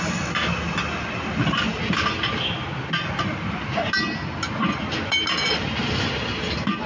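Steel tyre levers clinking and scraping against a steel wheel rim as a car tyre's bead is levered over the rim by hand: a scattered series of sharp metallic clicks, some with a brief ring, over a steady background hum.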